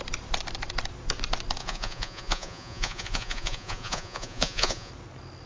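Typing on a laptop keyboard: quick, irregular keystrokes that stop about four and a half seconds in.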